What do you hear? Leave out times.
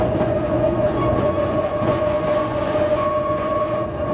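Narrow-gauge light railway train hauled by a Simplex diesel locomotive, running steadily, heard from an open carriage. The wheels clatter over the rail joints under a steady whine that comes and goes.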